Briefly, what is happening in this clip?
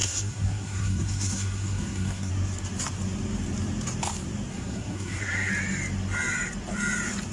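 Handfuls of soft, dusty dirt crumbling between the fingers and dropping into a basin of water, with scattered sharp splashes and crackles over a steady low hum.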